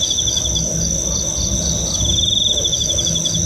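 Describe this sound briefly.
Night insect chorus.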